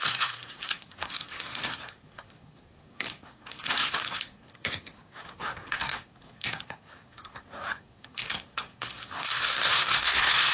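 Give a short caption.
Small translucent plastic beads clicking and rattling as they are handled and dropped into the compartments of a clear plastic organizer box. There are irregular clicks throughout.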